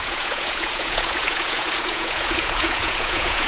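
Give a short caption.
Moorland brook running over rocks: a steady rush of flowing water, with a few short low bumps here and there.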